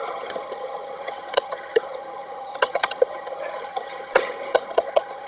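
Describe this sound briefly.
Computer keyboard keystrokes: irregular sharp clicks in small runs, over a faint steady hum.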